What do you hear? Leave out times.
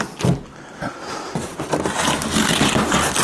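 Packing tape being slit and torn off the top of a cardboard box, with the cardboard scraping and rustling under the hands and a few sharp clicks.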